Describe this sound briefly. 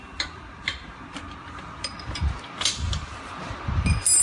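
Irregular metallic clicks and knocks of a spanner and the steel clamp bolts and rings of a manual butt fusion welding machine as the clamps are loosened and a plastic pipe is fitted into them.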